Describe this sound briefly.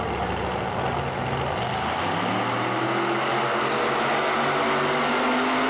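Monster truck engine making a full-throttle drag-strip run. A low rumble at the line.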